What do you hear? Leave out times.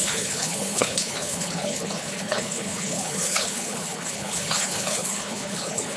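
Sliced onion sizzling in hot oil in a wok, stirred with a wooden spoon that scrapes and taps against the pan.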